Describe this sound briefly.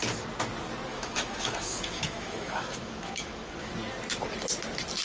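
Plastic packaging of a spot-on parasite-preventive pipette being handled and opened.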